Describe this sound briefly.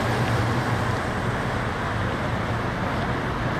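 Street traffic noise: a steady low background.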